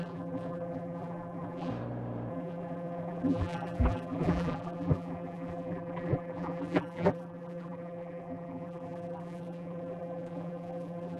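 Honda CBR650R's inline-four engine idling steadily at one pitch, with a few sharp clicks and knocks between about three and a half and seven and a half seconds in.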